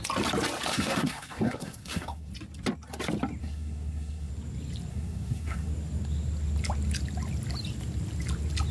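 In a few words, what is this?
fishing lure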